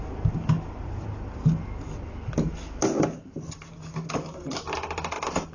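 Hands working a small screwdriver and handling a long gun's parts on a table: scattered small clicks and scrapes, a sharper knock about halfway, and a quick run of clicks near the end.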